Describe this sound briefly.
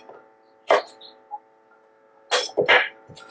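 Chef's knife chopping a carrot into chunks on a wooden cutting board.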